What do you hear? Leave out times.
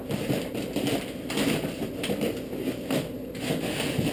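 Dry grain being scooped out of a paper feed sack and dumped into a plastic 5-gallon bucket: irregular rattling pours of grain and crinkling paper, in bursts with short pauses between.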